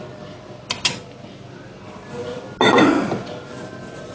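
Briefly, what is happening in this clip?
A wire whisk clicking and tapping against a plastic cup and a glass mixing bowl as a thick yeast starter is scraped out onto flour.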